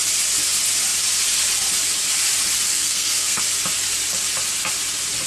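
Brussels sprouts, bacon and butter sizzling in a stainless steel sauté pan, stirred with a wooden spoon. The spoon knocks against the pan a few times in the second half.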